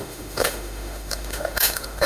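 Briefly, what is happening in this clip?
Scattered small clicks, taps and scrapes of hands and a screwdriver working on the plastic housing and circuit boards of a Wi-Fi repeater as its power board is unscrewed.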